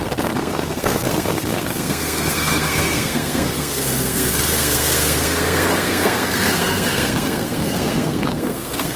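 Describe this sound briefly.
Snowmobile engine running at trail speed, its note rising and falling as the throttle changes, with wind buffeting the microphone.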